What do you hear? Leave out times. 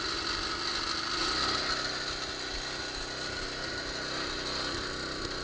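Tecumseh 5 hp single-cylinder small engine on a Huskee snowblower running steadily.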